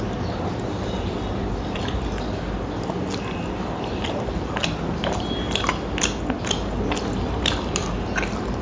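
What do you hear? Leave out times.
Close-up chewing of fried fish eaten by hand.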